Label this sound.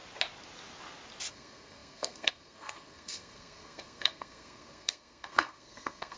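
pistol slide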